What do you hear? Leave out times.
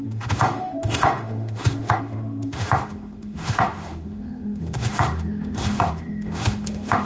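Chef's knife chopping a carrot on a wooden cutting board.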